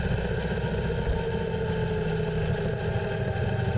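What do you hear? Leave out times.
BMW R 1150 GS's air/oil-cooled boxer twin running under way, its pitch gliding up and down with the throttle.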